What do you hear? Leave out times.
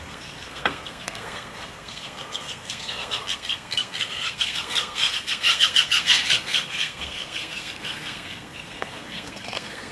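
A few sharp knocks.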